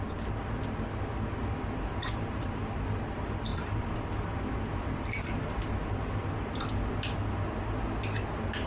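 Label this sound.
cardamom pods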